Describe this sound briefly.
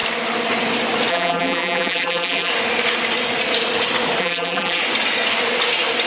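Tunnel boring machine cutterhead turning and grinding through the shaft wall as it breaks through: a steady machine hum under continuous grinding and crushing of soil and concrete, with scattered small cracks.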